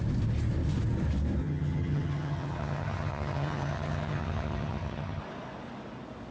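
Steady low rumble of a tram running along its track, heard from on board, which stops abruptly about two and a half seconds in. Then quieter street traffic, with a vehicle passing that swells and fades around three and a half seconds in.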